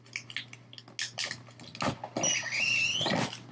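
Polaroid packfilm being pulled out of a converted Polaroid 110A/B camera: a few small clicks of handling, then about a second of rasping zip as the print is drawn through the spreading rollers, ending in a click.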